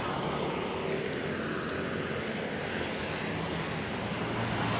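Road traffic passing along a highway: a steady rush of engine and tyre noise, with one vehicle's engine growing louder near the end.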